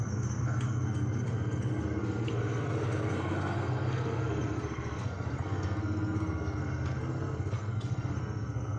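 A steady low motor drone with faint scattered clicks.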